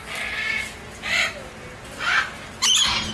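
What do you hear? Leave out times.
Lorikeets screeching in an aviary: about six short calls.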